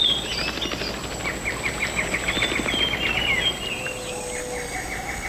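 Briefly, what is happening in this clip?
Rain forest ambience: a stream running steadily.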